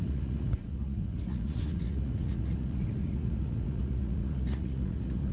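Steady low roar inside the cabin of a Boeing 737-700 in flight, from its CFM56-7B engines and the air rushing past, with a single sharp click about half a second in.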